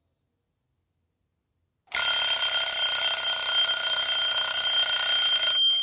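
Alarm clock ringing loudly and steadily for about three and a half seconds, starting about one and a half seconds in, then cutting off sharply with a brief ring-out.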